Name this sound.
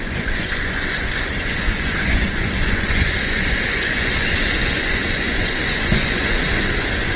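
fishing reel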